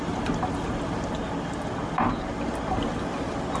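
Wooden spoon stirring thick tomato sauce with ground sausage in a stainless steel pot, a steady stirring sound with one sharp knock about halfway through.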